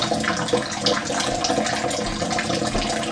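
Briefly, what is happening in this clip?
Kitchen faucet running into the sink: a steady rushing hiss of water.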